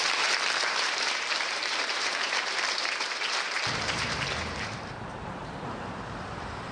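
Audience applauding, dense clapping that fades out about four and a half seconds in. A low rumble starts about three and a half seconds in and carries on after the clapping.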